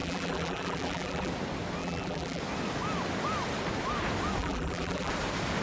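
Sea waves washing steadily against rocks, with some wind. About halfway through come four short, arching whistled calls in quick succession, with a few fainter ones before them.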